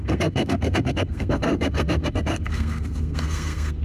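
A coin scratching the latex coating off a scratch-off lottery ticket in quick repeated strokes, which stop about three seconds in.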